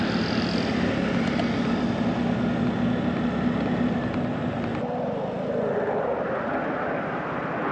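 A vehicle engine running steadily, with a constant hum and wind-like noise. About four and a half seconds in, the hum changes and its pitch slides up and down.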